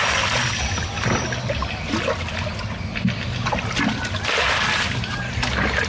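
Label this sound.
bucket bailing water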